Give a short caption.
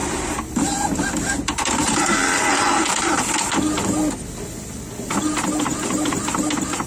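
Epson inkjet printer printing, its print head shuttling back and forth in a steady rhythm.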